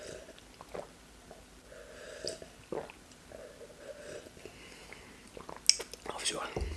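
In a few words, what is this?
drinking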